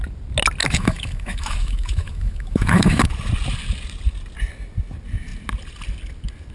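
Water sloshing and dripping as a swimmer climbs out onto a rocky bank, with sharp knocks and rubbing right against the body-worn camera. The loudest burst comes about two and a half seconds in.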